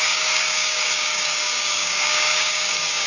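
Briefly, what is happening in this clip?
An electric drill with a small grinding bit runs against a titanium bicycle frame's weld with a steady whine, smoothing the rough TIG weld.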